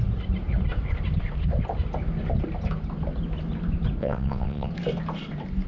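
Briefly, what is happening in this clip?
Wind rumbling on the microphone and small water slaps and knocks against the hull of a small boat, coming irregularly throughout, over a steady low hum.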